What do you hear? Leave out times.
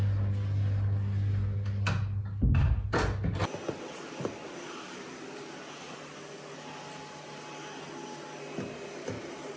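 Scattered clicks and knocks.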